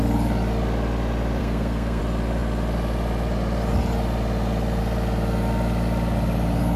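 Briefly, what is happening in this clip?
Kobelco SK17SR mini excavator's diesel engine running steadily while the machine digs.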